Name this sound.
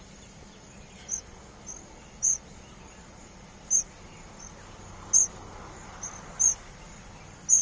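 bird chicks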